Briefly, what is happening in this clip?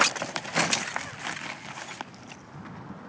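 Loaded wooden handcart on large spoked wheels rolling over wood chips and gravel, crunching and knocking as it crosses bumps.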